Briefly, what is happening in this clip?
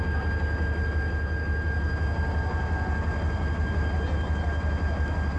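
Diesel-electric locomotive engine running steadily: a deep, even drone with a constant high whine over it.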